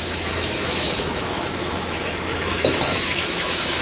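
Liquid sloshing in a carbon-steel wok as a metal ladle is worked through it, over the steady noise of a gas wok burner. About three seconds in, the ladle clanks once against the wok.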